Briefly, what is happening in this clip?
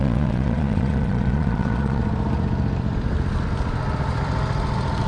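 1953 Ransomes MG6 crawler's 0.6-litre single-cylinder petrol engine running steadily, with a fainter whine above the engine note that slowly wavers in pitch.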